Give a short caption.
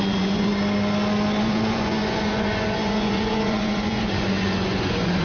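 MGA's four-cylinder race engine pulling hard from inside the cockpit.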